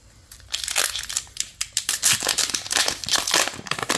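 Foil wrapper of a Yu-Gi-Oh booster pack crinkling and tearing as it is ripped open. The crackling starts about half a second in and goes on without a break.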